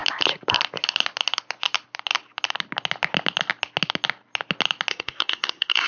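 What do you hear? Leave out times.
Close-miked mouth sounds and inaudible whispering, with a thin stick tool held at the lips, close to the microphone.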